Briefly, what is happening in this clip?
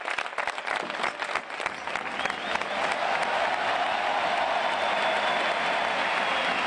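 Large arena crowd applauding.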